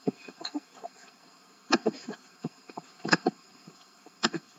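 Computer mouse buttons clicking: a handful of sharp separate clicks over a few seconds, some in quick pairs.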